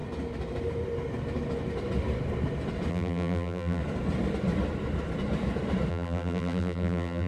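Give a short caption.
JR West electric multiple-unit train passing over a level crossing, heard from inside a stopped car.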